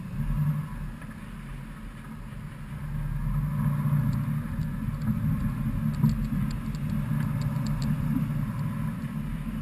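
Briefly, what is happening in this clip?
Off-road SUV crawling up a rutted mud track on a tow strap behind another 4x4: a low steady engine hum.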